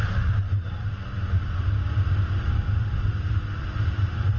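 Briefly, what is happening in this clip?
Honda S2000's 2.0-litre F20C four-cylinder engine driven hard, revving up in pitch and dropping sharply at each gear change several times. Steady wind and road noise run under it.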